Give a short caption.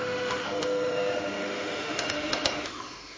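Electric hand mixer with dough hooks running steadily, the hooks clicking against the side of a stainless steel saucepan as they work a very wet, sticky wholemeal dough.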